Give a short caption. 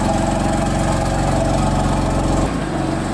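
BMW M3's twin-turbo straight-six engine running steadily at idle and low revs as the car creeps along.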